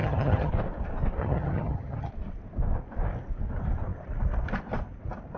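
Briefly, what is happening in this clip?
Wind buffeting the camera microphone on a moving electric bike, heard as a loud, uneven low rumble, with scattered knocks and rattles as the bike rides over the towpath's concrete paving slabs.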